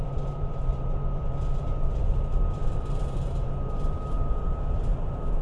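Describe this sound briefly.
Cabin noise of a moving Volvo B9TL double-deck bus: its six-cylinder diesel engine running under way with a low hum, a steady high whine and road rumble.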